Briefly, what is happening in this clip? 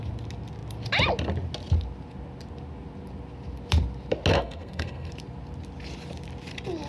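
A cardboard mailer being pulled open by hand and plastic card sleeves handled: scattered rustling and tearing, with a few sharper taps and knocks against the desk.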